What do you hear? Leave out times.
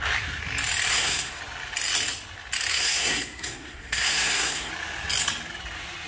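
Handheld cordless power tool fastening a metal window grill to the wall.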